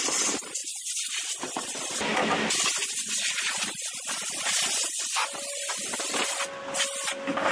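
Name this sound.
metal can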